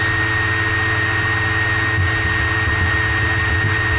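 Steady electrical hum and hiss of the recording setup, with a thin high whine held throughout; a couple of faint ticks come about three and a half seconds in.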